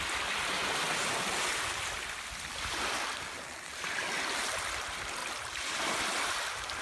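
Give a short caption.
Small waves breaking and washing in over a stony beach.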